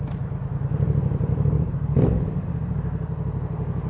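2015 Yamaha MT-07's 689 cc parallel-twin engine, fitted with a full Leo Vince exhaust, running steadily at low revs as the bike rolls slowly. A single spoken word about halfway through.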